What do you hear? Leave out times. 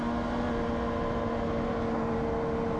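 A vehicle engine running at a nearly steady speed under a loud rushing noise, its pitch holding almost level.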